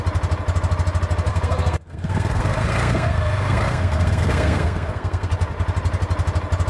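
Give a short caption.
Suzuki Intruder 150 motorcycle's single-cylinder engine running through its stock exhaust with an even, rapid beat. After a brief break it runs louder, being revved.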